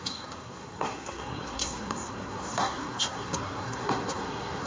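Tennis ball being hit back and forth in a rally on a hard court: sharp, separate pops of the ball off strings and court, about one every second or so.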